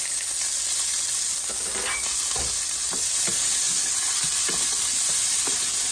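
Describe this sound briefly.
Chopped red onion frying in hot oil in a pan, a steady sizzling hiss, stirred with a wooden spoon that gives a few light taps against the pan.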